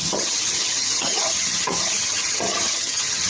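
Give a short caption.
Chicken and julienned vegetables sizzling steadily in a hot non-stick wok as a wooden spatula stirs them, knocking sharply against the pan about a dozen times at irregular intervals.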